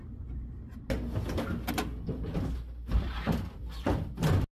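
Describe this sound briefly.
A thin metal cover plate being slid and fitted over a PTAC air conditioner's control panel: scraping and rattling with several sharp clicks.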